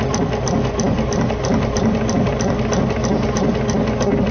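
Juki 1541S walking-foot industrial sewing machine stitching at its slowest, its manual servo motor feathered at the 350 RPM setting: faint, even ticking of the needle and feed at about three stitches a second.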